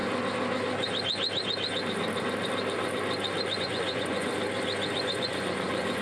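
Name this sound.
lathe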